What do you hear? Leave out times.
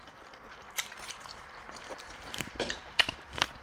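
Forks clicking and scraping on plates of noodles, with eating sounds between.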